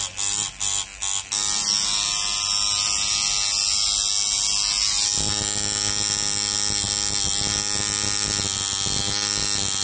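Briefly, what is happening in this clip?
Coil tattoo machine buzzing as it works ink into the skin of the face.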